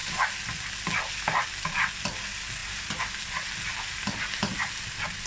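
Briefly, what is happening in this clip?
Diced onion and garlic sizzling in oil in a non-stick wok, with a plastic spatula scraping and tapping against the pan as it is stirred.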